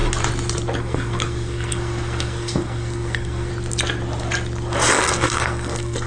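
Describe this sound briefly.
Close-miked eating: faint chewing and small wet mouth clicks.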